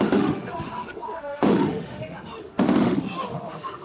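Aerial firework shells bursting overhead: three loud booms, just after the start, about one and a half seconds in, and near three seconds, each fading off in a rolling echo.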